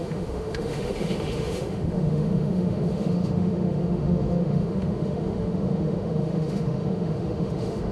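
A small boat's engine hums steadily over flowing river water, with a few faint brief clicks.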